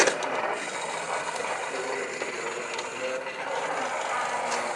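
Plastic robot modules being handled and pressed together by hand: a few sharp clicks right at the start, then irregular softer clicking and rattling of the plastic parts.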